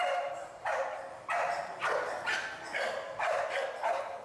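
A dog barking loudly and over and over, about two barks a second.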